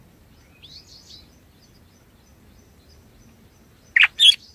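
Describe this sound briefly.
Bulbul calls at the nest.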